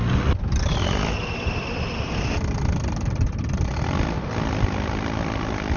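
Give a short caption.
Tractor diesel engine sound, running steadily.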